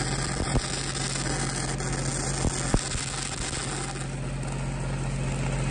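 Stick-welding arc crackling and hissing as a downhill root pass is run in the bottom of a steel pipe, over the steady hum of a diesel engine-drive welder. A couple of sharp ticks come in the first half, and the arc hiss thins out a little past the middle.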